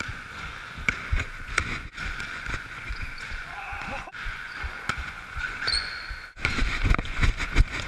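Pickup basketball on a hardwood gym court heard from a body-worn camera: thudding footsteps and the ball bouncing, with a couple of short sneaker squeaks. The sound breaks off briefly three times and gets louder after the last break, about two-thirds of the way in.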